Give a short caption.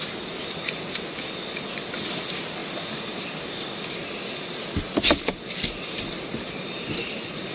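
Steady, high-pitched chorus of tropical forest insects, with scattered knocks of green sago palm stems being handled.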